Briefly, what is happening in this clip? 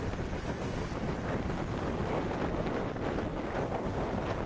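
Wind buffeting the microphone of a moving motorcycle: a loud, steady rushing noise with a heavy low rumble.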